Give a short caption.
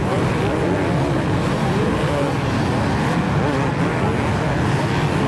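A pack of dozens of motocross and enduro bikes revving hard together as they climb sand dunes. It is a loud, unbroken mass of overlapping engines, with individual bikes' revs rising and falling through it.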